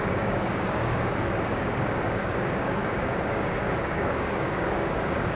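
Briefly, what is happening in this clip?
Vehicle engines idling in stopped highway traffic, a steady low hum over road noise.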